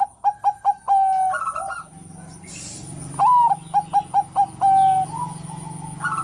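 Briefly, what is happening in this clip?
Zebra dove (perkutut) cooing.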